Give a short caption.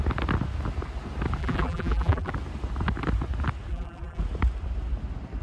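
A car on the move, with wind buffeting the microphone over low road rumble.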